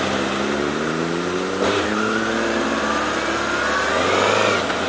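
Honda CBR1000RR Fireblade's inline-four engine pulling at low speed, its pitch rising, with a short click about two seconds in as it changes gear, then rising again.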